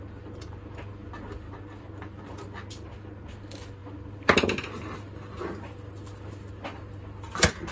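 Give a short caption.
Sheet-metal heater parts being handled and knocked together, with scattered clicks and clunks and a screwdriver working at the terminal screws.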